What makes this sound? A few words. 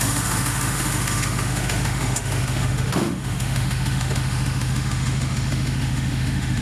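truck engine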